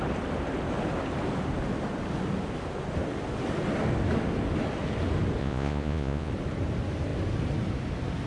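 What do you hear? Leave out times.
Sea waves breaking and washing in among large boulders on a rocky shore: a continuous rush of surf that swells louder now and then as a wave comes in.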